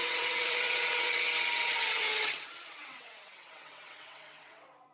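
Corded electric drill boring a hole into a wall, running at full speed with a steady whine. It is released about two and a half seconds in and the motor winds down over the next two seconds.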